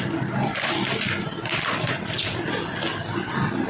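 A plastic vacuum-sealer bag crinkling as it is handled and set into the sealer, heard as a few faint, irregular crackles.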